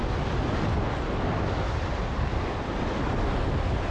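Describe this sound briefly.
Steady noise of waves breaking and wind buffeting the microphone.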